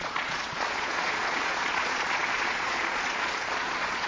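Audience applauding: a steady, dense patter of many hands clapping, rising quickly just after the start and holding even throughout.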